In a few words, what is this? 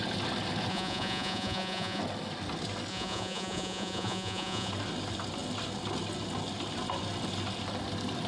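wet grinder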